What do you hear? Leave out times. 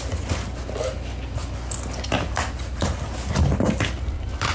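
Packaging being handled and pulled open by hand: irregular crinkling, rustling and tearing, with scattered sharp taps and knocks.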